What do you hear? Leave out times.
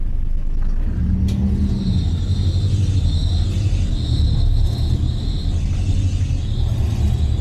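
Inside a moving LiAZ-4292.60 city bus: engine and road rumble fill the cabin.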